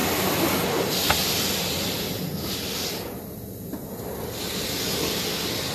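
Car wash water spray hitting the car's rear window and roof, heard as a steady hiss from inside the cabin. It eases off about halfway through, then builds again, with a single tick a little over half a second in.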